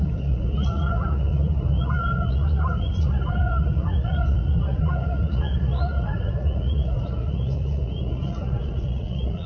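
Birds in the distance giving repeated short, honking calls. Behind them are a steady, high-pitched chirring chorus and a low, steady rumble.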